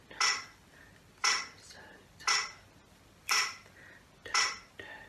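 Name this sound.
clicks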